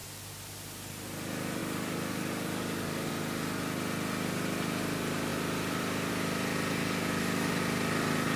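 Vehicle engine idling steadily. It comes in about one and a half seconds in and slowly grows a little louder.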